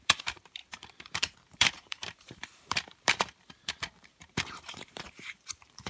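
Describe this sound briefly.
Hands handling an open plastic Blu-ray case: irregular clicks and light knocks of the plastic, mixed with the rustle of a paper insert being leafed through.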